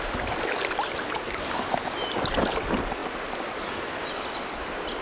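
River water running over a shallow riffle, a steady rush, with a bird repeating short, high, falling chirps over it.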